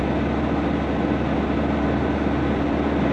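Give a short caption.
Steady industrial machinery drone with a low hum and a hiss over it.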